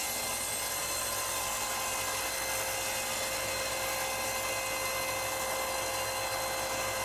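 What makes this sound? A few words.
table saw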